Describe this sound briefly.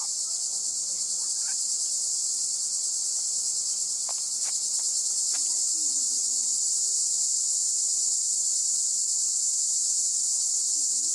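A dense, steady chorus of insects shrilling high-pitched, with faint, brief low sounds now and then underneath.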